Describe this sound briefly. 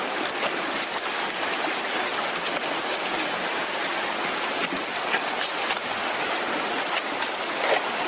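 Shallow mountain brook rushing steadily over rocks, with a few light taps now and then.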